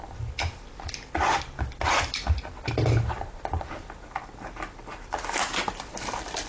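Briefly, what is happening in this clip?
Trading-card packaging being handled and opened by hand: irregular crinkling and rustling of wrappers with sharp clicks and knocks of cardboard and packs being set down.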